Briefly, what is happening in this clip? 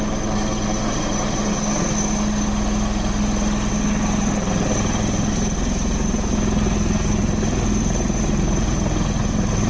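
HAL Dhruv helicopter flying low and hovering overhead: steady rotor and turbine noise with a constant high whine.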